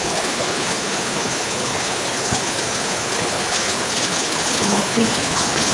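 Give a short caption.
Heavy rain falling steadily, a continuous hiss that grows gradually louder.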